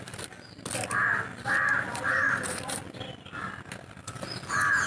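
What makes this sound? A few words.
crow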